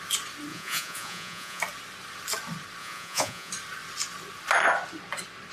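Kitchen knife slicing okra on a plastic cutting board: slow, unevenly spaced taps of the blade on the board, with one louder knock and scrape about four and a half seconds in.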